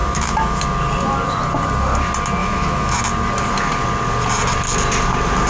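Light clicks and scrapes of a soldering iron tip on the solder joints of a CRT TV's power-supply circuit board while a filter capacitor is being desoldered, over a steady low hum and a faint steady whine.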